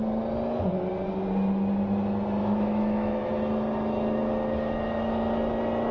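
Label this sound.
race car engine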